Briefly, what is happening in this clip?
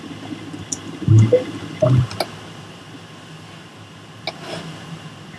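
Scattered clicks of a computer mouse and keyboard during 3D modelling work.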